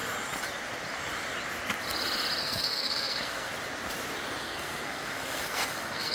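A songbird's rapid, even trill on one high pitch, each trill about a second and a half long, sung three times about four seconds apart, over the steady rush of a full-flowing mountain stream.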